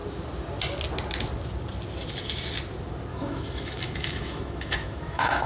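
Metal melon baller scooping the seeds and core out of a peeled pear half: faint scraping with a few light clicks, the loudest a sharp click about five seconds in.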